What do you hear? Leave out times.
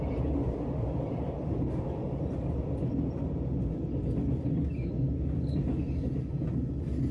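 Steady low rumble of a train running at speed, heard from inside the carriage: wheels on the rails and the coach's running noise.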